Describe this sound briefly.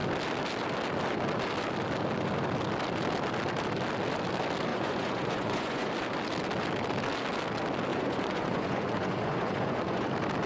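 Harley-Davidson Softail Crossbones V-twin running steadily at cruising speed, heard under heavy wind rush on the microphone from riding.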